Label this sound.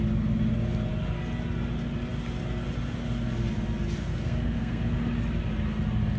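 lawn mower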